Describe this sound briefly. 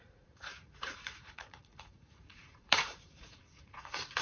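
Plastic retail packaging of an SD card crackling and snapping as it is pried and torn open by hand: a string of faint, irregular crackles.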